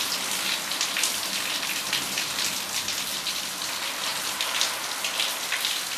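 Heavy rain pouring onto a flooded yard: a dense, steady hiss of drops splashing into standing water, with many sharper individual drop hits scattered through it.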